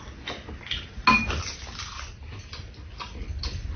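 Metal spoons and chopsticks clinking against bowls and the tray while eating stew: a run of light clinks, the sharpest about a second in with a short metallic ring.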